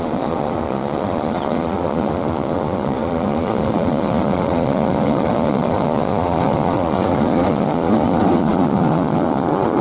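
Class 47 diesel-electric locomotive arriving with its coaches, engine and wheels on the rails growing steadily louder as it draws up alongside.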